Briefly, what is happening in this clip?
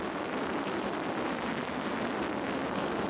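Wind rushing over the microphone of a camera carried on an Easy Glider Pro RC motor glider in flight, mixed with the buzz of its electric motor and propeller.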